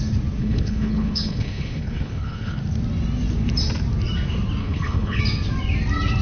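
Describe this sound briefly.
A bird calling over and over.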